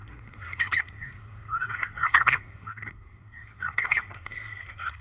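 Domestic turkeys gobbling in several short, rapid, rattling bursts, about a second apart to a couple of seconds apart.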